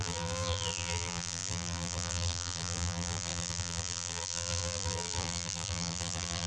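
An animal call, clear and arched (rising then falling), about a second long, repeated three times about three seconds apart, over a steady low rumble.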